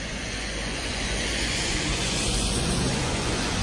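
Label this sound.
ambient noise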